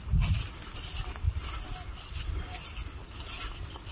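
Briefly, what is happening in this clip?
Insects in a rice paddy droning in one steady high tone, over faint rustling.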